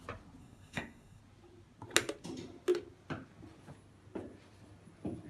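Footsteps on a hard floor at an easy walking pace, with one sharper, louder click about two seconds in.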